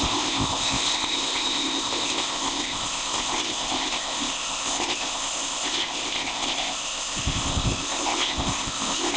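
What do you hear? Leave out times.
Motorized equine dental float running steadily with a constant whine while its rotating head grinds down a horse's teeth.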